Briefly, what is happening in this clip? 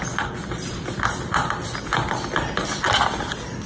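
Light, irregular clicks and taps of small plastic parts being handled as a small screwdriver works at the battery compartment of a plastic toy spin-art machine.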